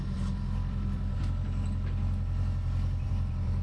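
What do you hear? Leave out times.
Kobelco crawler excavator's diesel engine running steadily, with a couple of faint sharp clicks over it.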